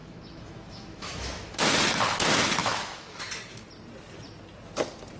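Skeet shotgun firing at clay targets: a loud shot about one and a half seconds in and a second shot just over half a second later, as in a skeet double, followed by a jagged tail that dies away in about a second. A further single sharp crack comes about four and a half seconds in.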